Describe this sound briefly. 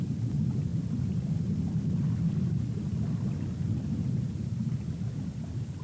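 Low, dull rumbling underwater ambience: a steady, slightly churning noise of moving water with no distinct events.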